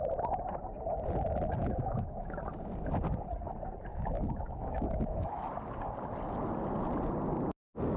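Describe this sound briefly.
Loud, churning sea and wind noise battering the microphone on wave-washed rocks, with scattered knocks and clicks.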